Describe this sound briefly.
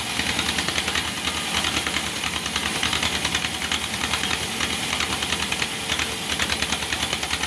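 Band sawmill running steadily as its blade cuts along a large log, a continuous hissing cut over the drive's fast, even pulsing.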